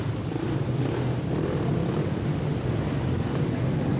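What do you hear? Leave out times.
Enduro dirt bike engines running and revving at low speed in mud.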